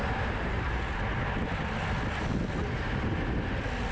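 Wind rushing over a GoPro action camera's microphone on a racing bicycle at speed: a loud, steady rumble.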